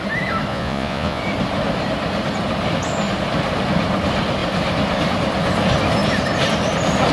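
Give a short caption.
Henschel Monta 600 mm narrow-gauge steam locomotive giving a short whistle blast.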